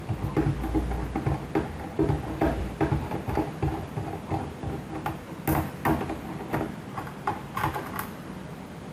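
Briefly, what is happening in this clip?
Small irregular clicks and taps of a precision screwdriver working screws out of a laptop's metal chassis, with a few sharper clusters of clicks later on.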